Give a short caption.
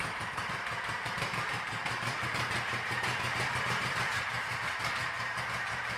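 2007 Honda Shadow Spirit's V-twin engine idling steadily.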